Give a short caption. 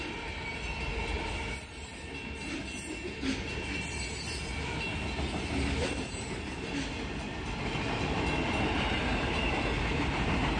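CSX freight train's cars rolling past at speed over a grade crossing: a steady, loud run of wheels on rail, with a steady high tone over it.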